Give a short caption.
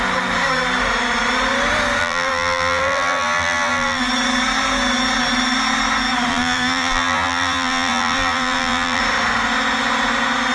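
The brushless motors and 5-inch Gemfan propellers of a 250-size FPV quadcopter in flight, heard from the camera mounted on the frame.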